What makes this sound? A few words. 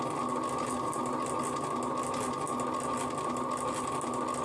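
stepper motor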